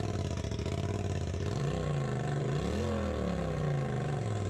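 Polaris RZR 1000 Turbo's turbocharged twin-cylinder engine running loud through a straight pipe, its muffler and catalytic converter removed and the pipe cut off open. It is revved up about two seconds in, peaking around three seconds, then drops back to idle.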